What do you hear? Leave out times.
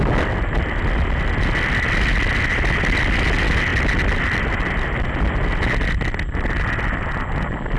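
Onboard riding noise on a BMW G 650 GS Sertao motorcycle: wind rushing over the camera microphone over the single-cylinder engine and road rumble.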